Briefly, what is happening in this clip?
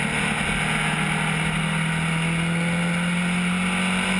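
An SK Lite modified race car's engine, heard from inside the cockpit at racing speed. The engine note climbs as it pulls.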